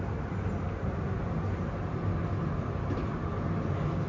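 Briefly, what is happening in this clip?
Steady low rumbling background noise with a faint hum, even in level throughout, with no distinct events.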